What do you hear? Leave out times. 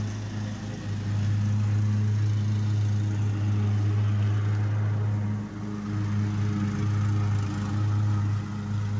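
Cub Cadet XT1 riding lawn tractor running steadily while it mows and bags fallen leaves through its dual bagger.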